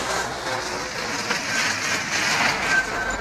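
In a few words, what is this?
vehicle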